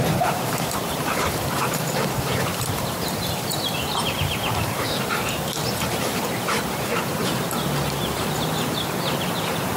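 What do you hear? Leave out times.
Two dogs play-fighting, heard faintly: scuffling and a few short dog growls and whines.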